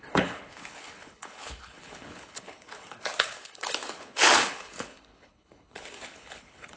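A small cardboard box and its packing material being opened and handled: crinkling and rustling with a few sharp clicks, and one louder rustle about four and a half seconds in.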